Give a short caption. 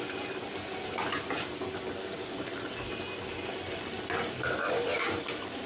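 Spicy-sour sauce simmering in a wok with a steady hiss.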